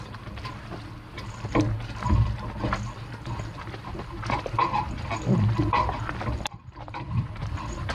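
Horse-drawn wagonette moving along a dirt track at a walk: the horse's hoofbeats with the cart's wheels and harness rumbling and knocking irregularly.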